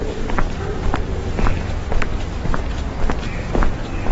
Sound effects > Human sounds and actions
Walking in city - 250607 06h03ish Albi Rue Timbal
Subject : Date YMD : 2025 06 07 (Saturday). Early morning. Time = Location : Albi 81000 Taarn Occitanie France. Hardware : Tascam FR-AV2, Rode NT5 with WS8 windshield. Had a pouch with the recorder, cables up my sleeve and mic in hand. Weather : Grey sky. Little to no wind, comfy temperature. Processing : Trimmed in Audacity. Other edits like filter, denoise etc… In the sound’s metadata. Notes : An early morning sound exploration trip. I heard a traffic light button a few days earlier and wanted to record it in a calmer environment.
2025, 81000, Albi, City, Early, Early-morning, footsteps, France, FR-AV2, hand-held, handheld, Mono, morning, NT5, Occitanie, Outdoor, Rode, Saturday, Single-mic-mono, Tarn, Tascam, urbain, walk, Walking, Wind-cover, WS8